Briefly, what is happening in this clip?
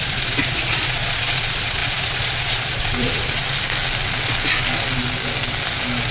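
Food sizzling as it is stir-fried in a steel kadai, a steady hiss, with a slotted metal spatula stirring and clinking sharply against the pan a few times.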